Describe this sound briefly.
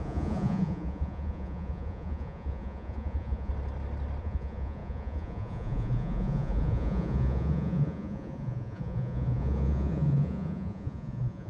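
Peterbilt 379 semi truck's diesel engine heard from inside the cab, running steadily at a low drone.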